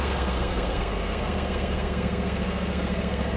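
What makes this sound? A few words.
lawn mower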